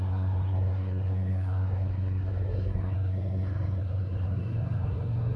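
A steady, low engine drone running evenly, with faint voices in the background.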